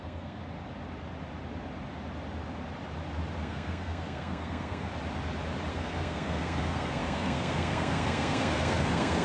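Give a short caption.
Taiwan Railways R154, a diesel-electric locomotive running light, passing through an underground station.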